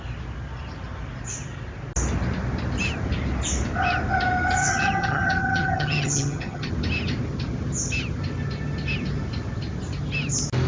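A rooster crowing once, a held call of about two seconds near the middle, over short high chirps repeating about once a second.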